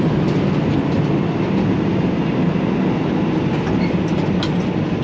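Dump truck driving, heard from inside the cab: a steady engine drone with road rumble.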